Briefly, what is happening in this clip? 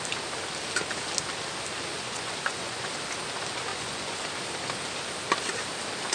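Steady rain, with scattered sharp clicks of a spoon against a metal bowl.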